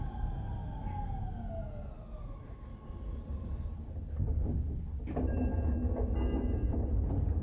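Running sound inside a Shin-Keisei 8900 series electric train with its renewed Mitsubishi IGBT VVVF inverter: the motor whine slides down in pitch over the first couple of seconds as the train slows, over a steady rumble of wheels on rail. About five seconds in, the rumble gets louder, with several steady tones held over it.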